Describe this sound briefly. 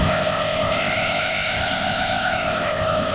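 FPV quadcopter's motors and propellers whining, heard through its onboard camera.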